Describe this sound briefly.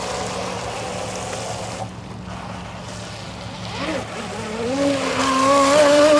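Segad brushless RC catamaran speed boat running fast across the water: the brushless motor whines over the hiss of the hull and spray.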